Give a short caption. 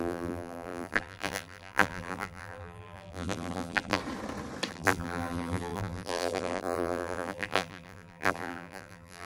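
Skateboard wheels rolling on concrete pavement, broken again and again by sharp clacks of tricks: tail pops, the board hitting concrete, and landings.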